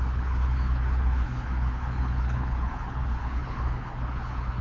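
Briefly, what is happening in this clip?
Outdoor ambience: wind rumbling on the microphone over a steady distant hum of traffic, with a few faint bird chirps.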